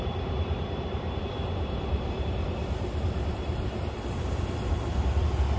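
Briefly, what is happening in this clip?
San Diego Trolley light-rail cars moving past close by.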